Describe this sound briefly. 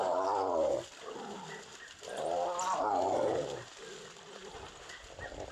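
Spotted hyenas and African wild dogs calling during a clash.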